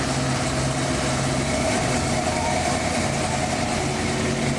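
First-generation Chevrolet Corvette's V8 running at low revs with a steady rumble as the car rolls slowly past.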